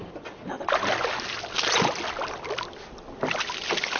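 Water splashing as a hooked fluke thrashes at the surface beside the boat, in two spells of rough splashing, the second starting about three and a half seconds in.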